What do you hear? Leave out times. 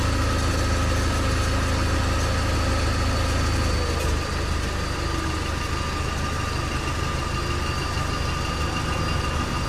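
Car engine idling with a steady low hum, heard from underneath the car near the exhaust muffler.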